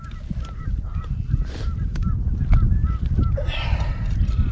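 Geese honking over and over in a rapid, chattering series, thinning out after about three seconds, with a low steady rumble on the microphone and a brief rustle near the middle.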